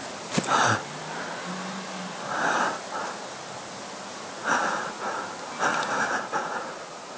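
A person breathing heavily in uneven breaths a second or two apart, with a sharp click about half a second in.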